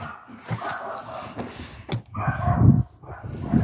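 A dog making several short calls in separate bursts.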